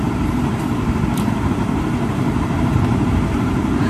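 Steady, faint low background rumble, with no clear event in it apart from a faint tick about one and a half seconds in.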